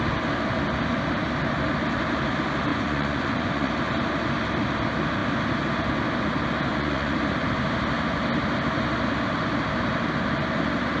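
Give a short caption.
Aerial ladder fire truck's diesel engine running steadily at a constant speed.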